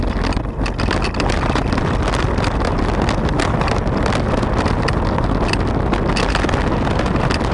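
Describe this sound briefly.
Wind buffeting a handlebar-mounted camera's microphone as a mountain bike rolls down a gravel track, with a continuous rattle and clicking from the tyres and bike over loose stones.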